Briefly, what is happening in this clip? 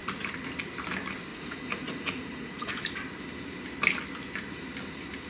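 Thick red chile sauce simmering in a pan, its bubbles bursting in small, irregular wet pops.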